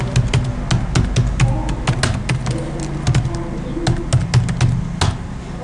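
Computer keyboard keys clicking as a password is typed at a login screen: a run of quick, uneven key presses, with one louder click about five seconds in.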